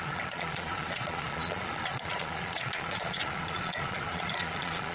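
Isuzu FRR truck's drum brake adjuster being turned with a tool through the backing plate to tighten the shoes, giving irregular ratcheting clicks, several a second, over a steady hum.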